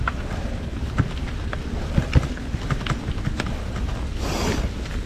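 Mountain bike rolling over a rough trail: a steady low rumble of tyres and wind on the microphone, with irregular clicks, knocks and rattles from the bike. A short rushing hiss about four and a half seconds in.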